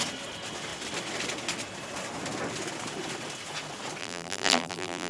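Many domestic pigeons cooing together in a crowded cage, a steady low cooing. A few short sharp clicks sound over it, with one louder clap about four and a half seconds in.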